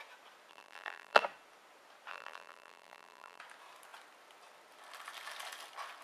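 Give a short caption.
Handling of a thin wooden knife box: a few sharp knocks.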